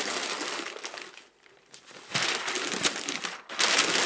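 Sheets of newsprint offcut paper crinkling and rustling as they are crumpled and wrapped by hand, pausing briefly about one and a half seconds in, then starting up again.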